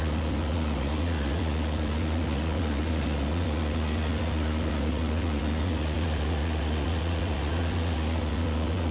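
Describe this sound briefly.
Maule light aircraft's engine and propeller droning steadily in flight, heard from inside the cockpit.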